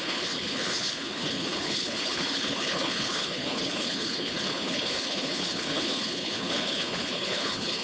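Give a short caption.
Bell 429 helicopter's twin turboshaft engines and main rotor running on the ground before takeoff: a steady turbine whine over the whoosh of the turning rotor.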